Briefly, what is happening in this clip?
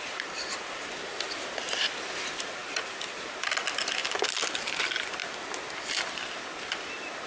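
Flat wooden stick scraping resin off tree bark in short, irregular scratching strokes.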